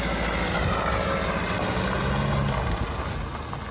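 Vauxhall Insignia estate driving away across gravel: steady engine hum with tyres rolling on the loose stones.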